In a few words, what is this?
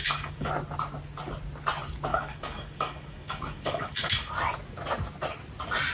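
dog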